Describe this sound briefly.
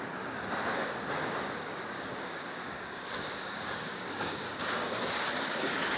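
Ocean surf breaking on a sandy beach and against the boulders of a rock jetty.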